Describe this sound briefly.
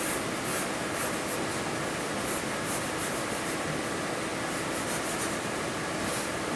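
Graphite pencil sketching lightly on drawing paper.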